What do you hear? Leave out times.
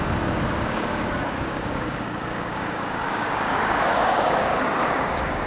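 A 150cc GY6 four-stroke single-cylinder scooter engine running steadily under way, mixed with road and wind noise.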